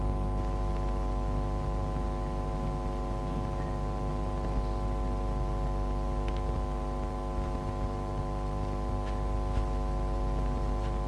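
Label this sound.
mains hum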